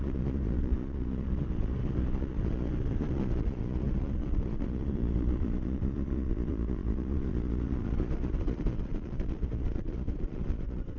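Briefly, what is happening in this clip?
BMW R1250 GS boxer-twin engine running on the move, its note rising and falling a few times, under a heavy rumble of wind on the microphone.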